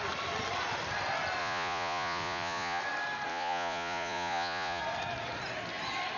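Live basketball game sound on a hardwood court: a ball dribbling, with players' voices calling out and a low murmur from a sparse crowd in a large hall.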